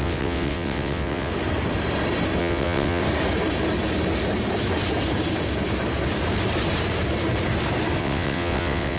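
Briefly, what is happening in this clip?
Freight cars of a Norfolk Southern mixed freight train passing close by at speed: a steady, loud rumble and clatter of steel wheels on the rails.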